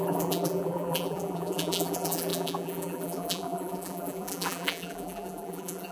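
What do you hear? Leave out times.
Water hissing, with scattered drips and light ticks, under a steady hum of several held tones that slowly fades.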